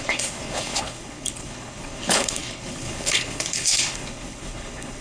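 Small sharp clicks and knocks, the loudest about two seconds in and another a second later, then a short scratchy hiss near four seconds: a match struck to light a cigarette.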